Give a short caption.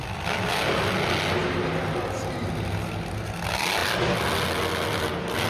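Grave Digger monster trucks' supercharged V8 engines revving hard on an arena dirt floor.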